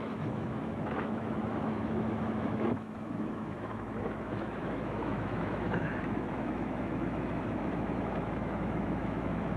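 Motorboat engine running with wind on the microphone. About two and a half seconds in, the steady engine hum drops out and an even rush with a deep rumble takes over.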